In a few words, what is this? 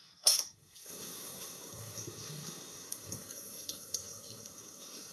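water pump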